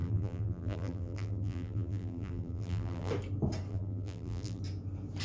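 A few light clicks and knocks of handling over a steady low hum.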